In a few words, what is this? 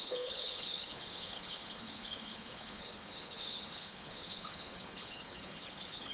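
insects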